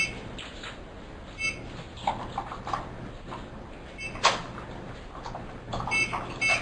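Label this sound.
room tone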